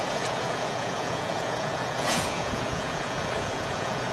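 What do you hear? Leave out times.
Vehicle engines idling steadily with a low hum.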